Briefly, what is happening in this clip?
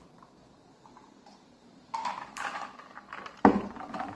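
Ice cubes clinking and shifting in a cup of drink as it is sipped and lowered.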